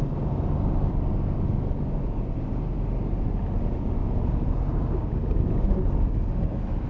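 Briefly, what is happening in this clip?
Tyre and road noise heard inside a Tesla electric car's cabin while it drives: a steady low rumble.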